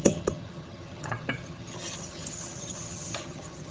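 A spatula knocking against a stainless steel mixing bowl three times in quick succession, each knock ringing briefly, then another metallic clink about a second later. After that comes soft squishing and rustling of shaggy bread dough being worked in the bowl.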